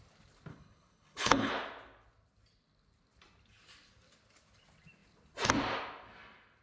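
Two blowgun shots about four seconds apart, each heard as a sharp smack as a home-made dart strikes a wooden board, with a short fading tail.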